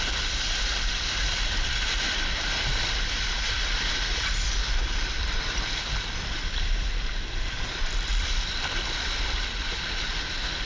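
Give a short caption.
Laser sailing dinghy under way in a 15–20 knot wind: water rushing along the hull, with a steady low wind rumble on the camera's microphone.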